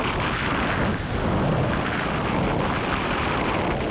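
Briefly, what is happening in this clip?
Wind buffeting the camera microphone while kite foiling.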